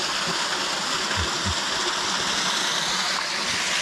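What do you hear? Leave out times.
Creek water rushing over a rocky waterfall: a steady, even rush.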